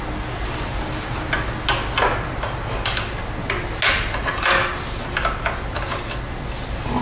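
A few faint, irregular clicks of a ratchet wrench working the engine oil drain plug, the loudest two a little past the middle, over near silence.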